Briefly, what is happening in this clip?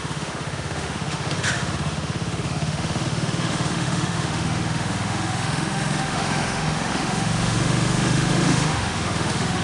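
Small motorcycle engine running as it is ridden at low speed, its pitch rising and falling with the throttle.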